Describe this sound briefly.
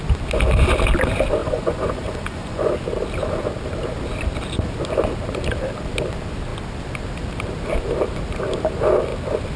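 Muffled underwater sound picked up by a submerged camera.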